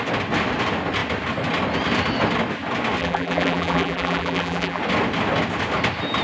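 Birds calling over a steady background hiss, with two short, faint high chirps.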